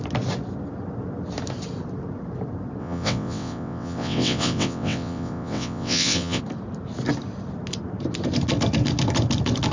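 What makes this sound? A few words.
screwdriver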